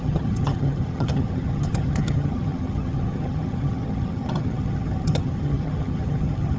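Scattered clicks of computer keyboard keys and a mouse, about eight over several seconds, over a steady low hum. The sound cuts off suddenly near the end.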